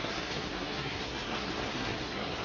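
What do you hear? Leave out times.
Heavy rain falling steadily, an even rush of water.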